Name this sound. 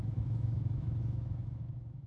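motorcycle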